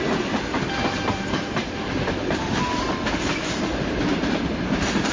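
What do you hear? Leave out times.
Passenger train running, heard from an open carriage window: the steady rush of the moving train with the wheels clattering over rail joints and points in frequent irregular clicks.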